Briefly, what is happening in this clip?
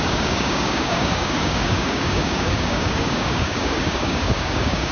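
Steady rush of Niagara Falls' water crashing close by, a dense even noise with no let-up.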